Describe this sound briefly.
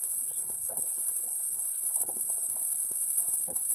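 Steak and chicken cubes sizzling on a flat-top electric griddle, a steady hiss, while a metal spatula and tongs click and scrape against the griddle surface with a few sharper knocks.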